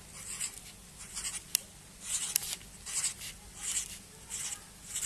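Felt-tip marker drawing small circles on cardboard: faint, short scratchy strokes, one after another about every second or less, with an occasional light tick of the tip.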